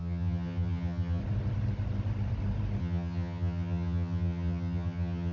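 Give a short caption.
A machine running with a steady low hum.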